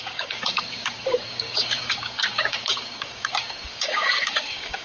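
Computer keyboard typing: a run of quick, irregular key clicks as a username and password are entered.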